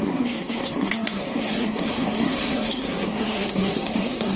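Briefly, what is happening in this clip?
Food sizzling on a steel griddle.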